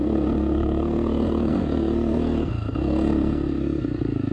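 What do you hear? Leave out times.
2018 KTM 350 XC-F dirt bike's single-cylinder four-stroke engine running under load while riding up a rocky dirt track, the throttle chopped briefly several times.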